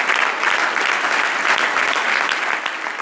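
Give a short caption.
Crowd applauding.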